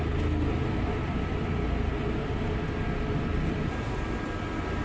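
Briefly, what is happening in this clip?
Cut potato fries deep-frying in a commercial fryer, the oil sizzling steadily around the wire baskets.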